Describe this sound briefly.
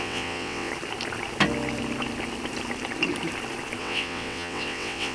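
Battered pakora slices deep-frying in hot oil in a pot: a steady sizzle with frequent small crackling pops.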